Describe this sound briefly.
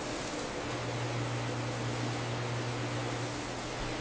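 Dry granules pouring in a steady stream into stainless-steel hoppers, an even hiss.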